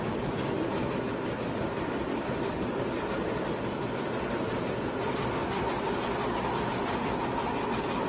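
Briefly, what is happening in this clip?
Vintage R1/9 subway car running at speed through a tunnel, heard from inside the car.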